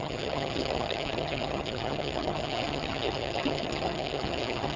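Steady rushing and splashing of water along the hull of a pedal-driven Mirage-drive kayak moving at about four miles an hour.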